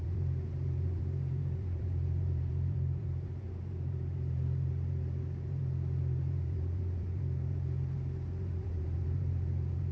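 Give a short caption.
A motorboat's engines running steadily under way: a loud, steady low drone with a slight pulsing, over a steady rushing hiss.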